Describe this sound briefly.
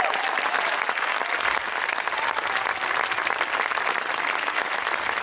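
Crowd applauding.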